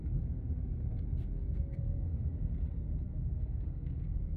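Steady low road and engine rumble of a moving car, heard from inside the cabin, with a faint wavering whine above it.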